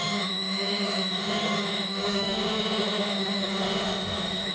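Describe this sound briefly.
A quadcopter's electric motors and propellers whining, heard up close from a camera mounted on the craft. It is a continuous whine of several tones whose pitch wavers up and down together as the motors change speed.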